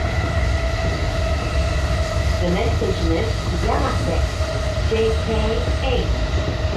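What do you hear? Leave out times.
Electric commuter train heard from the driver's cab: the wheels rumble on the rails and a motor whine slowly falls in pitch as the train slows.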